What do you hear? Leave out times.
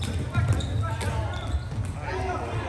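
Floorball game play in a large sports hall: players' shouts and calls over sharp clicks of plastic sticks and ball and the thud of running feet on the court floor.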